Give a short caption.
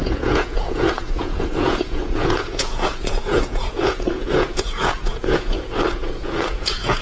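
A person biting and chewing chunks of snow-white ice dusted with matcha powder, close to a clip-on microphone: a dense, continuous run of crisp crunches and crackles.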